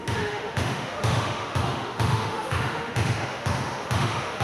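A basketball dribbled steadily on a hardwood gym floor, about two bounces a second, each bounce echoing in the hall.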